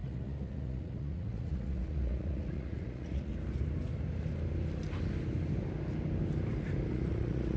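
A motor vehicle's engine running steadily nearby, a low hum that grows gradually louder toward the end.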